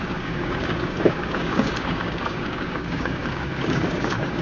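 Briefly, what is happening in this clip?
Jeep driving on a rough gravel road, heard from inside the cab: the engine runs low under a steady crunch and patter of tyres on gravel.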